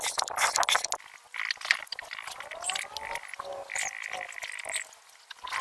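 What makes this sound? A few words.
paint roller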